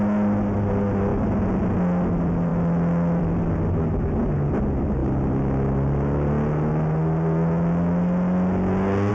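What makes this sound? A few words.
car engine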